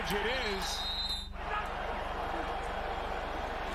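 Football game broadcast audio: a faint commentator's voice, then a short dropout at an edit about one and a half seconds in, followed by steady stadium crowd noise.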